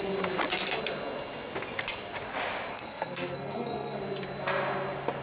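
Automated production machine with a roller conveyor running: a steady high whine with scattered sharp mechanical clicks and clacks, and a low hum that comes in about three seconds in.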